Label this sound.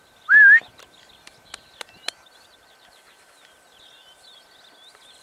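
whistle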